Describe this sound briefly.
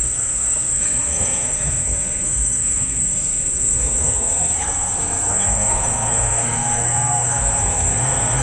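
Insects droning steadily at a high pitch.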